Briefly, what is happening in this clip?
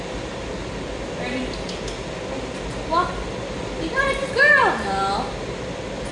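A scattering of short, soft voice sounds.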